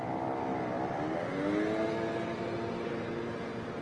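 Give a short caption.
Siemens Combino low-floor electric tram approaching and passing close by on street track, over steady road traffic.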